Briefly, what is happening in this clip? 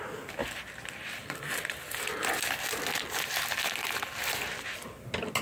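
Plastic bubble mailer crinkling and rustling as hands handle it and work it open, with a few sharp clicks and snaps.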